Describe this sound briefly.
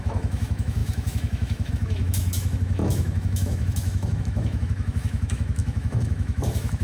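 An engine running steadily at idle, a low, even, rapid pulse, with a few light clanks and knocks from feed buckets and the wire pen over it.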